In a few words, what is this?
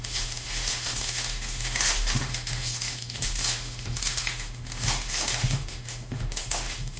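foil wrapper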